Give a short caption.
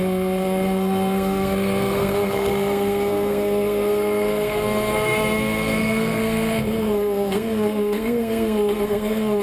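Renault Clio Cup race car engine heard from inside the cockpit, running hard under racing load.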